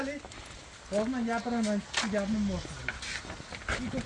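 A person's voice speaking in short phrases, with a brief lull early on and again near the end.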